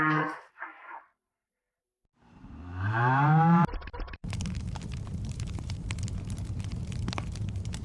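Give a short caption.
Cattle mooing.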